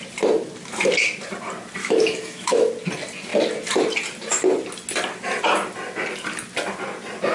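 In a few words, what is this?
dog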